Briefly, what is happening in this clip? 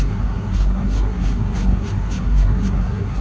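Gold paint marker tip ticking and scratching against a hard resin mask as its raised lines are painted.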